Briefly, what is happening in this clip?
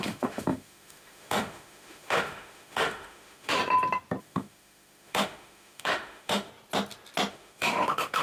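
The restored old Soviet axe splitting kindling on a chopping stump: a string of sharp chops and knocks, with the split dry sticks clinking and clattering.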